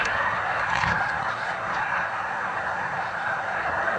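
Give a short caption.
A large flock of geese in flight, many birds honking at once in a continuous, dense chorus.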